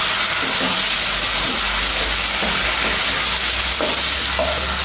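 Chopped onions, green chilies and ginger-garlic paste sizzling steadily in hot oil while stirred with a wooden spatula, with a few light taps of the spatula on the pan near the end. The paste is being fried to cook off its raw smell.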